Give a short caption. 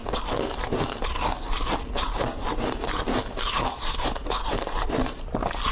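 Soft shaved ice being bitten and chewed.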